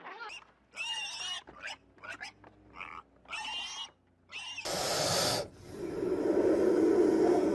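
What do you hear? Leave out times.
Penguins giving a series of short squawking calls.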